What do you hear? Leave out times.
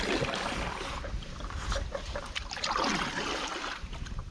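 Stand-up paddle strokes.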